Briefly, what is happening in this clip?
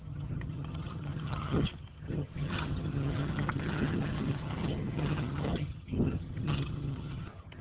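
Mountain bike ridden fast down a dirt jump trail, heard from a camera on the bike or rider: a steady rumble of tyres on dirt and the bike's rattle, broken by many sharp thumps from landings and bumps.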